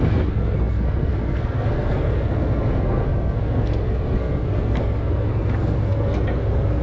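A boat's engine running steadily: an even, low rumble.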